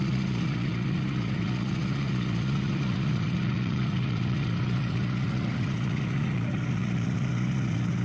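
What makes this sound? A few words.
boat engine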